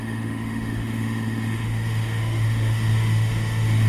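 Motorboat engine running steadily: a low, even drone with a faint hiss above it, growing slightly louder.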